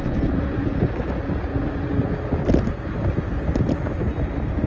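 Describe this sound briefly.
Riding noise from a bicycle on a paved road: steady wind on the microphone and tyre rumble, with frequent small clicks and rattles.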